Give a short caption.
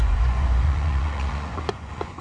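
Spoon scraping and clicking on a plate during a meal, with chewing.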